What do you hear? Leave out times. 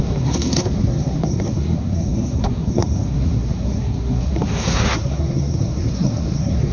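Outdoor ambience.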